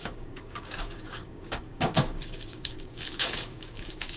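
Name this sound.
card pack wrapper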